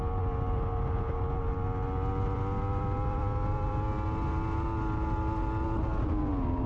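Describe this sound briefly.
Yamaha R1's inline-four engine under hard acceleration on track, its pitch climbing through the gears with a quick drop at each upshift.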